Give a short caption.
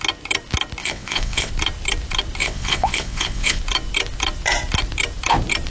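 A clock ticking steadily, with a faint low hum under it for most of the stretch and a few louder single clicks among the ticks.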